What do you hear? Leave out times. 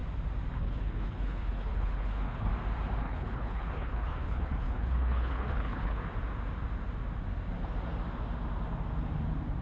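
Steady low rumble of street traffic with wind buffeting the microphone.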